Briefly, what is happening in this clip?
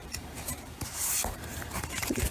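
Pokémon trading cards and a foil booster-pack wrapper being handled.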